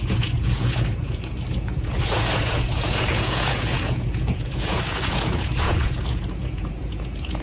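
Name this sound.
handling noise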